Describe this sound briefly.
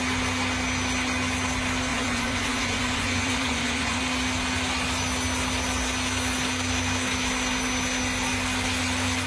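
Small electric blender motor running steadily at a constant pitch while blending cashew nuts with water. The noise of cashew pieces not yet broken down is still in it, a sign that it needs more blending.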